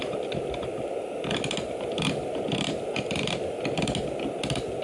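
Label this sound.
model crane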